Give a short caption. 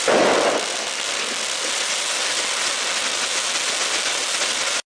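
Ground firework fountain hissing and crackling steadily as it sprays sparks.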